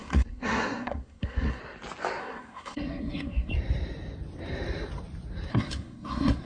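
Irregular footsteps of a hiker on sandstone rock and gritty sand, with a few sharper scuffs and knocks.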